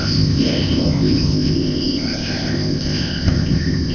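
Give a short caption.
Crickets trilling steadily over a low outdoor rumble.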